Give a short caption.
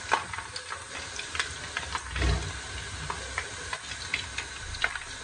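Battered chicken pieces deep-frying in hot oil with a steady crackling sizzle, and scattered clicks and scrapes of a metal slotted skimmer against the pan as the pieces are lifted out.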